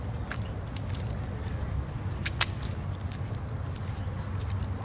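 Scattered light ticks and clicks, one sharper about halfway through: small dogs' claws tapping on paving stones as they trot on leash, over a low steady rumble.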